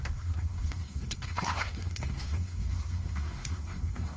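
Wind rumbling steadily on the microphone, with scattered small clicks and a brief sharper noise about one and a half seconds in.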